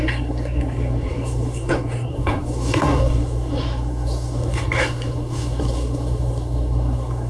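Wooden chopsticks tapping and scraping against a stainless steel saucepan as sauced noodles are lifted out, a handful of separate light clicks with the loudest about two and a half seconds in.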